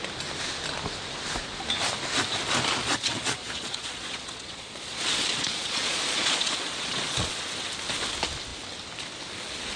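Leaves and branches rustling with scattered light clicks and knocks from climbing gear while a tree stand is hung.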